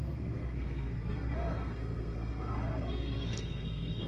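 Outdoor ambience: a steady low rumble with faint, distant voices in the middle. Near the end come a few high, steady tones and a brief click.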